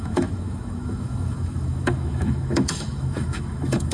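A few sharp plastic clicks and taps from the waterproof radio's faceplate and media compartment cover being handled, over a steady low hum.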